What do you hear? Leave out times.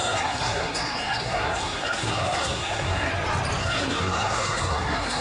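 Indoor basketball game sound: a ball dribbling on a hardwood court, sneakers squeaking and crowd voices echoing in the arena hall.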